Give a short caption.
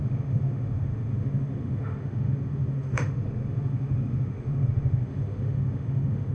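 A steady low background hum.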